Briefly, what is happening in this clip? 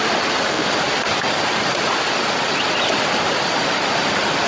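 Steady rush of a flowing river, with a few short sharp ticks standing out over it.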